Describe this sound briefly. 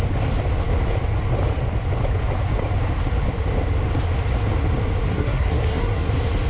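Wind buffeting the camera's microphone: a loud, steady low rumble with no break, as on a camera carried at speed in a bicycle race.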